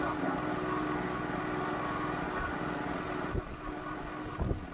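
Wind buffeting the microphone outdoors: an uneven low rumble of gusts, with two sharper thumps of wind hitting the mic in the second half.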